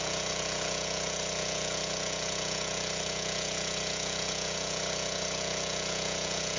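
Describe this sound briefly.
Small engine-driven water pump running steadily at a constant speed, drawing water out of a pit through its suction hose and discharging it in a jet.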